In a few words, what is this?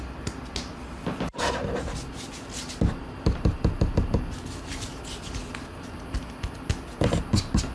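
kissing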